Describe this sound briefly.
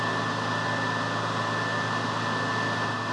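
Tormach 770MX CNC mill's spindle running with an end mill roughing an aluminum workpiece on a rotary fourth axis, flood coolant spraying over it. A steady high whine sits over a constant hiss and low hum.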